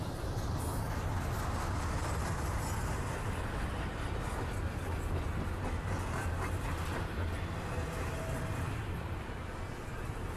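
Double-stack container well cars of a long freight train rolling past: a steady low rumble of steel wheels on rail, with a short run of metallic clicks about six seconds in.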